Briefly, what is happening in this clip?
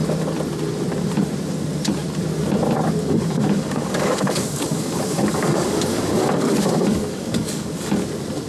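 Off-road vehicle driving over rough ground: a steady engine drone under constant loose rattling and jangling, with occasional knocks.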